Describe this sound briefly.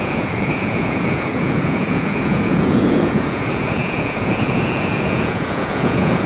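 Wind rushing over the microphone with road and motorcycle noise while riding.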